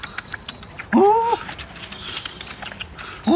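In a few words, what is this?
bird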